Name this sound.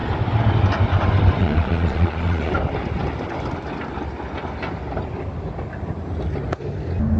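truck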